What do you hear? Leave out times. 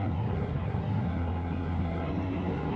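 1992 Harley-Davidson Heritage Softail Classic's 1340 cc Evolution V-twin running steadily under way.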